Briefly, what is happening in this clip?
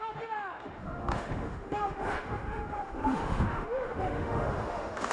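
Ice hockey play heard through a microphone worn by a player: indistinct shouts and calls from players on the ice, with the scrape and clatter of skates and sticks.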